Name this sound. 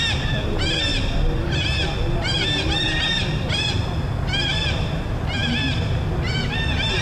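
animal calls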